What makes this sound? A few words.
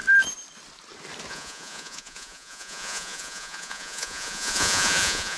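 reed rustling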